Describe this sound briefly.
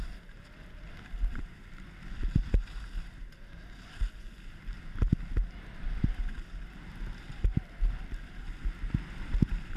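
Wind rushing over a body-worn camera's microphone while skiing downhill through fresh powder snow, with irregular low thumps and rumbles from the skis and turns.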